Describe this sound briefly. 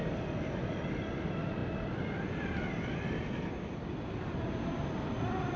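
Electric motor and geared drivetrain of an RC scale crawler truck whining, the pitch rising and falling with the throttle as it crawls over rock, over a steady noisy background.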